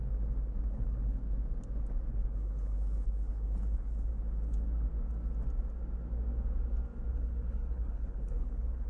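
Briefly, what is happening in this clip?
Daihatsu Copen convertible driving along: steady engine and road noise dominated by a heavy low rumble.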